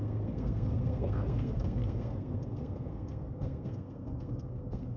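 Van cabin noise while driving slowly: a steady low engine and road hum, with a scatter of small light clicks from about two and a half seconds in.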